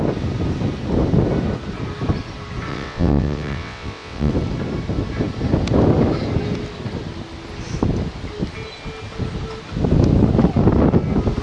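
Wind buffeting the microphone in irregular gusts of low rumble, strongest near the start and again about nine and a half seconds in.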